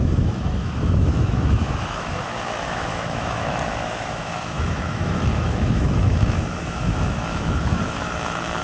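Electric scale model CH-47 Chinook tandem-rotor helicopter flying low, flaring and setting down, its two rotors beating. A steady high whine from the electric drive sets in about one and a half seconds in and holds as it lands.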